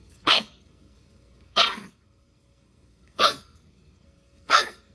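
A bulldog puppy barking four times, short single barks a little over a second apart.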